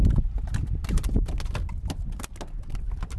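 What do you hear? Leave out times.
Rapid, irregular knocks and slaps of freshly caught barracuda thrashing against the boat, over a low rumble.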